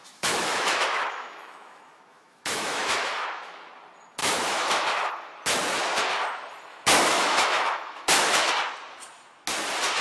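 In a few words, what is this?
gunshot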